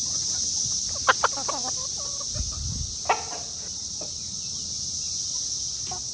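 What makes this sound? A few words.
chicken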